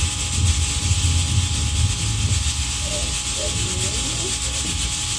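Refrigerator's hermetic compressor running with a steady low hum, freshly recharged with refrigerant and circulating it.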